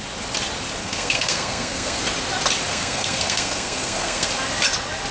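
Automated engine assembly line machinery: a steady hiss of factory noise with scattered sharp clicks and clacks from the robotic cell.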